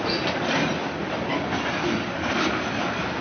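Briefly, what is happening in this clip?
Freight train of covered hopper cars rolling past, wheels clicking steadily over the rail joints.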